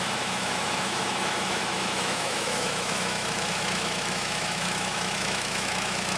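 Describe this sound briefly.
Wood-Mizer LT10 band sawmill running steadily under load, its engine driving the band blade through a sweet gum log as it slabs off a board.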